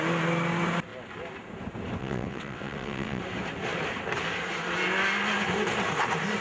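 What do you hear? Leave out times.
Rally car engines revving hard, the engine note climbing and falling again and again as the cars accelerate and change gear.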